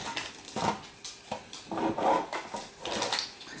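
Irregular clicks and clatter of a box and small objects being handled on a tabletop.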